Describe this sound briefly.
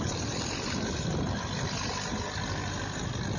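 Terex backhoe loader's diesel engine running, revving up and easing off several times as it scoops soil and raises the loaded front bucket to tip it into a tractor trolley.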